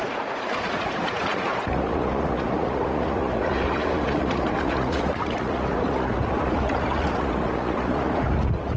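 Shallow river water splashing as a large fish thrashes and is grabbed by hand, over a steady rush of flowing water. Wind rumbles on the microphone from about one and a half seconds in, and there is a louder flurry of splashes near the end.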